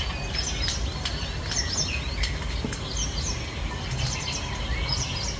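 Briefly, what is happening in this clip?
Birds chirping and calling in short repeated phrases over a steady low background rumble.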